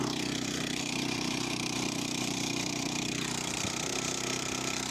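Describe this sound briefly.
Two-wheel tractor's small engine running at a steady speed while the machine drives along, an even, unbroken engine note.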